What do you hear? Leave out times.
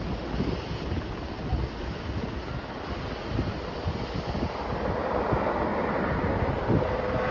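Helicopter flying low overhead as it comes in to land.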